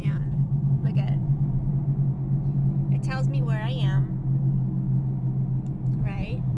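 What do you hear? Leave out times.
Steady low hum of a car heard from inside the cabin, running evenly under a woman's talking.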